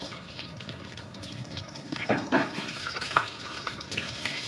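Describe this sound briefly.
Whole spices (dried red chillies, bay leaf, cumin seeds) crackling and popping as they temper in hot oil in an iron karahi, the crackle thinning out and growing quieter.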